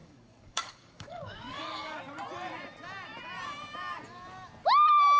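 Softball bat hitting the ball with a sharp crack about half a second in, followed by excited shouting and cheering from spectators and players. Near the end comes one long, loud held yell, the loudest sound.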